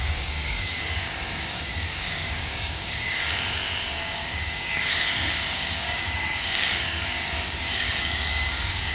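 Electric dog grooming clippers with a number 10 blade running steadily, a constant high whine over a low hum. Several times from the middle on, the blade passing through the dog's coat adds a rougher hiss.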